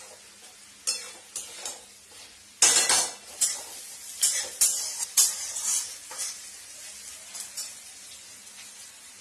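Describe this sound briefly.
Sliced onions sizzling in oil in a steel wok while a metal spatula stirs them, scraping and clinking against the pan at irregular intervals.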